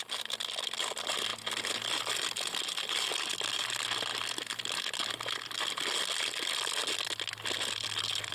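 Plastic bag of dried pasta crinkling and rustling as it is handled, with dense irregular crackling throughout, over a pot of water at the boil on a small camp stove.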